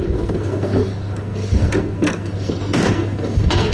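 A few short knocks and clatters of hard objects being handled on a stainless steel kitchen counter, the loudest about three seconds in, over a steady low hum of kitchen equipment.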